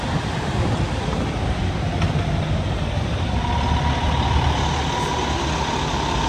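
Fire engine's diesel engine running as the truck drives up and turns close by, a steady low rumble. About halfway through, a whine rises and then holds steady.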